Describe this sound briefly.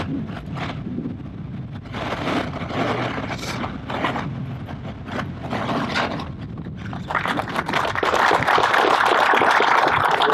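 Outdoor audience applause.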